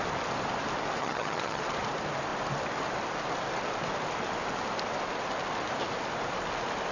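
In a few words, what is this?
rain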